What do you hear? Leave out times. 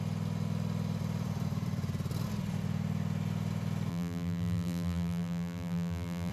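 Kawasaki FH480V 14 hp air-cooled V-twin lawn mower engine idling with a slight wavering in pitch.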